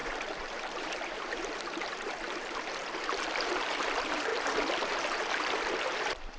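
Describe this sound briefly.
Shallow river water rushing and gurgling over rocks, picked up close by a hypercardioid shotgun microphone.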